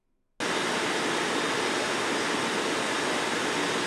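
Loud, steady hiss of noise on the recording, like static, that starts abruptly about half a second in and holds an even level throughout, with no pitch or rhythm.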